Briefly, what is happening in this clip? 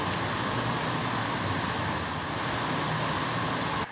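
Steady outdoor street noise with a traffic hum.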